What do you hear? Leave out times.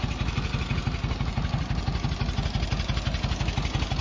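1946 Indian Chief's flathead V-twin engine idling steadily with an even, rapid beat. The fuel petcock is shut off and the engine is idling on what fuel is left, to empty the carburetor and fuel lines before shutdown.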